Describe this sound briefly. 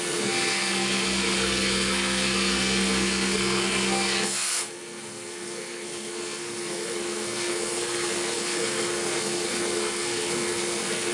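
CNC milling machine cutting a metal block with a long end mill under spraying coolant. A steady spindle whine runs under the cutting noise.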